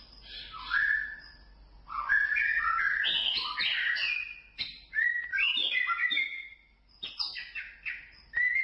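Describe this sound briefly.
White-rumped shama (murai batu) singing a long run of varied whistled phrases, broken by short pauses.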